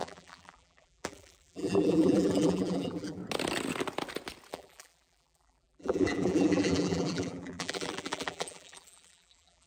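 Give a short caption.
Glass bottles smashing on a hard tiled floor.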